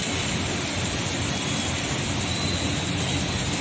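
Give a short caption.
Heavy rain pouring onto a flooded road: a steady rush of rain, with vehicle tyres swishing through the standing water.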